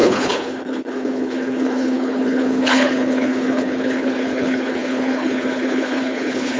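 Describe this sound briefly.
OTIS hydraulic elevator running with a steady hum.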